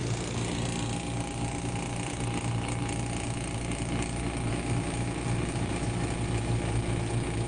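Copeland Copelametic semi-hermetic refrigeration compressor running steadily with a low hum, pulling the suction side down into a vacuum. It does not shut off: the low-pressure switch is failing to cut it out.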